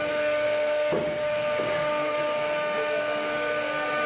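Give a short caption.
CNC router spindle running with a steady whine while carving a wooden door, its lower tone coming and going as the cut changes.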